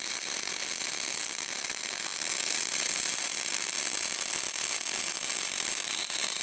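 Wire-feed welding arc from a Vulcan OmniPro 220 running .035 wire, crackling steadily as a bead is laid on thick solid steel, then cutting off suddenly near the end.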